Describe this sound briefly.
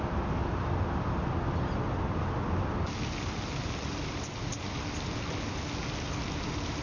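Steady outdoor ambient noise, wind and traffic-like rumble, that changes abruptly several times where the shots cut.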